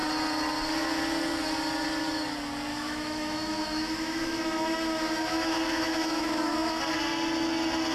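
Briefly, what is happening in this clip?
Quadcopter on a QAV400 frame with a 4S battery: its electric motors and propellers hum and whine in flight, the pitch wavering up and down as the throttle changes.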